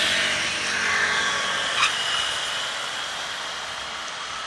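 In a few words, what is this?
traffic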